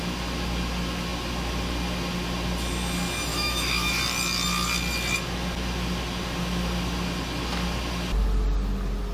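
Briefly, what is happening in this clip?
Table saw running.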